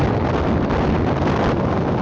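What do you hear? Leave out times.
Wind buffeting the microphone, over the steady running of tractor engines as a procession of vintage tractors drives past.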